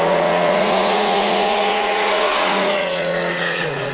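Rally car engine running hard at a steady high pitch, then dropping abruptly to a lower pitch a little under four seconds in.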